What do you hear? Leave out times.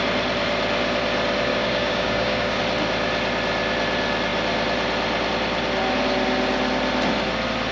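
Diesel engine of a crane lorry running steadily with several droning tones while the lorry-mounted crane works.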